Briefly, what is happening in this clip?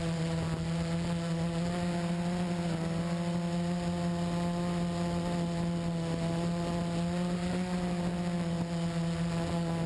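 Quadcopter electric motors and propellers, heard up close from a camera mounted on the craft.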